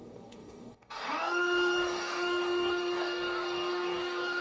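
DeWalt cordless trim router switched on about a second in, its motor spinning up quickly and then running at a steady high pitch.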